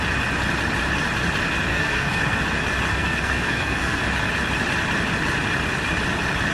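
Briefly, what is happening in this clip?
Diesel railcars (KiHa 40-series and KiHa 185-series) idling at a standstill, a steady engine hum.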